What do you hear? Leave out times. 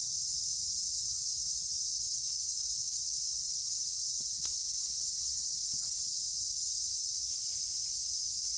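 A loud, steady, high-pitched insect chorus in tropical forest.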